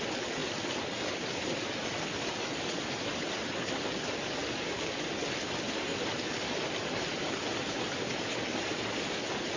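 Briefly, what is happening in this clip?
Waterfall: a steady, even rush of falling water with no change in level.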